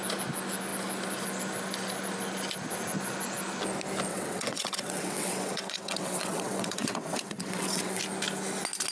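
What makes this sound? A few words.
ratchet wrench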